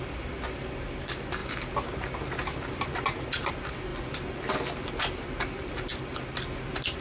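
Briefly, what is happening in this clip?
Close-up eating sounds: chewing with many scattered wet mouth clicks and smacks at irregular intervals over a steady low hum.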